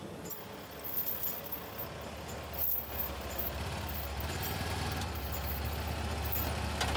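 Heavy-equipment engine running steadily, growing louder from about halfway, with a few knocks and rattles in the first half.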